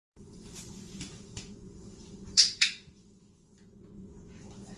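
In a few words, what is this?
click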